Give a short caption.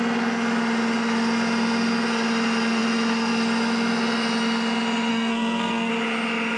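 RIDGID power pipe threader running while its die head cuts a thread on a pipe, a steady motor-and-gear hum.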